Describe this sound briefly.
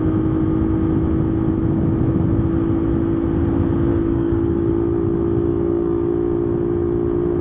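Motorcycle engine running at a steady cruise in its break-in phase, with wind noise on the microphone; the engine note holds steady and creeps up slightly in pitch over the stretch.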